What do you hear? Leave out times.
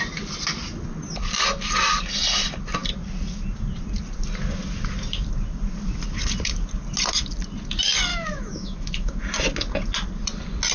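Scattered clinks and knocks of dishes and utensils.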